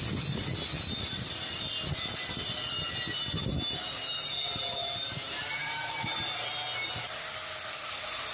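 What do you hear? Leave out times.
A couple of brief knocks.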